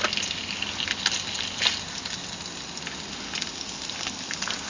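Scrambled eggs and ham frying in pans over campfire coals: a steady sizzle, with a few light clicks in the first two seconds.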